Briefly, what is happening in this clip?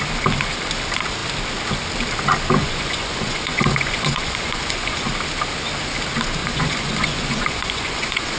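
Soft, irregular taps and scrapes of a house sparrow clinging to and pecking at a fat ball hung in a mesh net inside a wooden feeder.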